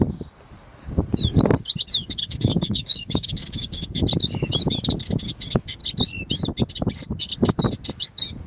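Sardinian warbler singing a fast, jumbled warble of high notes that starts about a second in and runs for about seven seconds. Underneath is a loud, irregular low rumble.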